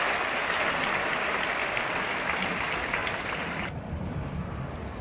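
Stadium crowd applauding after a point, a dense steady clapping that stops abruptly about four seconds in.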